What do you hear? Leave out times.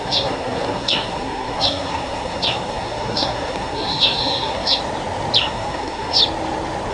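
Birds calling in spring woodland.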